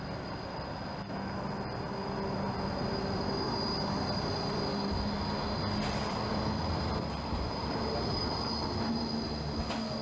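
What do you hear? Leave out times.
A green low-floor BVB tram passes close by on street rails.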